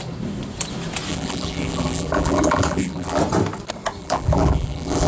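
Scattered clicks and knocks of tools being handled, including an electric plug pushed into a wall socket, with no motor running.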